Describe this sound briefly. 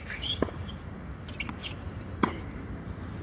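Tennis ball struck back and forth in a steady baseline rally.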